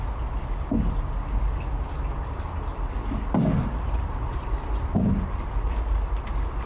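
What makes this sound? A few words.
knock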